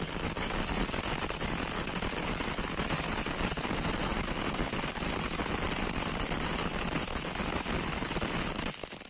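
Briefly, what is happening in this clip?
A burning fuse, faint.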